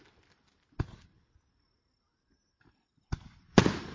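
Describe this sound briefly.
Aerial fireworks display.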